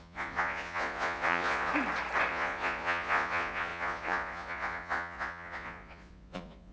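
A small congregation applauding for about five seconds, the clapping thinning out and stopping, followed by a single sharp knock.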